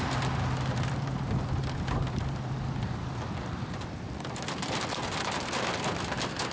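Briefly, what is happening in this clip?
Heavy rain falling on and around a car.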